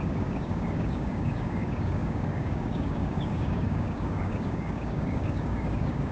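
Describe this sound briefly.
Outdoor pond-side ambience: a steady low background rumble with faint, scattered bird chirps.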